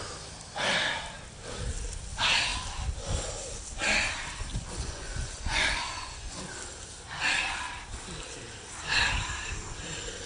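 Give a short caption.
People in an ice bath breathing loudly and deliberately.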